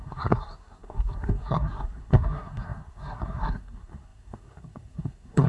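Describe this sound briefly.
Handling noise close to a helmet-mounted camera: irregular rustling and scraping with several sharp knocks.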